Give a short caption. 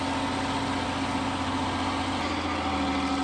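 Heavy off-road trial trucks' diesel engines running under load, their pitch rising and falling as they work through mud and up a steep bank.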